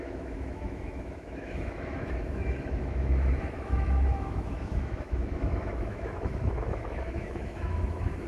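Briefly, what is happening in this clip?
A DB Class 442 (Bombardier Talent 2) electric multiple unit running past.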